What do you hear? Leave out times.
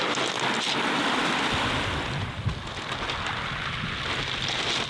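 Small waves washing over a shingle beach, with wind on the microphone.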